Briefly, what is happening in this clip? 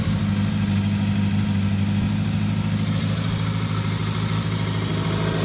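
Kawasaki Ninja ZX-6R 600cc four-cylinder engine idling steadily.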